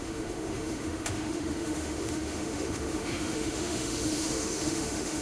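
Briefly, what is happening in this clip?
Salmon fillets frying in melted butter in a stainless steel pan, a steady, loud sizzle.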